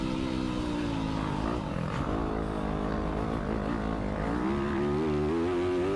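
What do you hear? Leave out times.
Motocross bike engine being ridden hard, its pitch climbing under throttle and dropping off again over and over as the rider accelerates, shifts and brakes through the track's turns.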